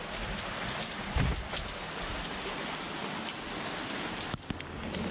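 Heavy rain pouring down, a steady hiss, with a brief low thump about a second in.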